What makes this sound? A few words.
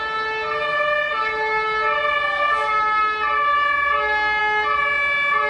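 siren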